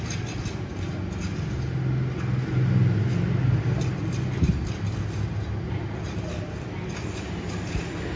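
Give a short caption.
Steady low background rumble.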